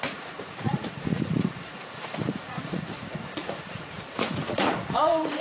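Indistinct voices with a few short knocks, the loudest a sharp knock about four seconds in, followed by a higher voice calling out with a rising and falling pitch.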